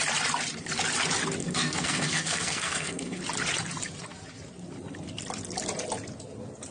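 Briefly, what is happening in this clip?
Water sloshing and splashing in a steel basin as hands scrub and turn cut pieces of snakehead fish to wash them.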